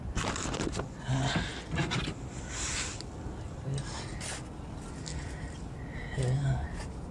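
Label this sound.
handling noise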